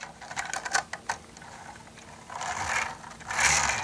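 LEGO toy truck and trailer rolling on plastic wheels across a smooth tabletop as it is pushed by hand, a rolling whir that grows louder in the second half. A few light plastic clicks come first as the trailer is handled.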